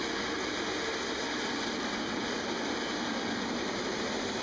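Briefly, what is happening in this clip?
Electric locomotive of a container train passing close by.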